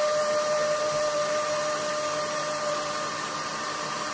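CNC mill with a LaserTree diode laser module cutting EVA foam at 900 mm/min: a steady whirring hiss with a steady whine, the whine fading about three seconds in.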